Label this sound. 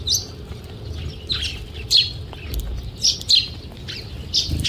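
sparrow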